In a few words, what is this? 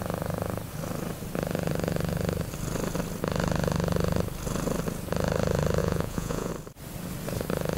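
cat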